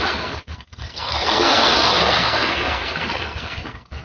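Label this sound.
ocean waves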